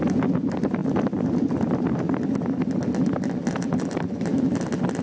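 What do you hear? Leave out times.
Cruiser motorcycle engine running steadily while riding, heard from the rider's seat with wind rushing over the microphone.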